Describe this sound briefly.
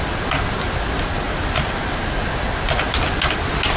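Typing on a computer keyboard: a few scattered key presses.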